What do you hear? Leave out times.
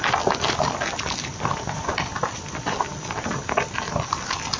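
Wet hands lathering a green bar of conifer soap in a basin of foam: faint, soft squelching of suds with scattered irregular small clicks and pops.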